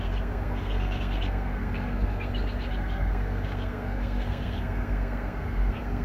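Chicken chick peeping: quick runs of high chirps in short bursts, about one burst a second, over a steady low hum.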